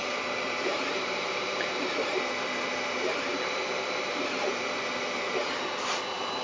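Sovol SV01 3D printer running, its stepper motors whining as the print head moves, with tones that shift in pitch as the moves change, over a steady mechanical hum. The motor noise is typical of stock, non-Trinamic stepper drivers.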